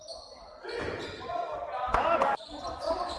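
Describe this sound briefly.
Sound of a basketball game in a large, echoing sports hall: the ball bouncing on the wooden court, with players' voices.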